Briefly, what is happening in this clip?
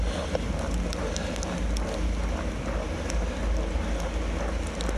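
Wind rumbling steadily on the microphone of a handlebar-mounted camera on a bicycle riding through snow, with the tyres rolling over the snow and scattered light ticks.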